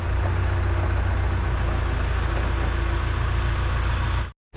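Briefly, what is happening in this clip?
Engine of a piece of heavy shop equipment running steadily.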